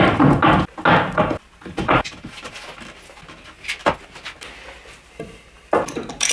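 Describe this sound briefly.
Ash boards being laid together and bar clamps set across the glued-up panel: a run of sharp wood and metal knocks and clanks.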